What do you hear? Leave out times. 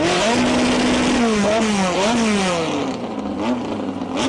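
VW Beetle drag car's rear-mounted, open-exhaust engine revving hard, its pitch climbing and dropping again and again.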